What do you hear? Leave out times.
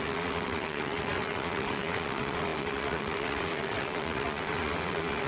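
Cabin noise of the cable-hauled BART Oakland Airport Connector people mover while running: an even rumble and hiss with a steady hum on one pitch.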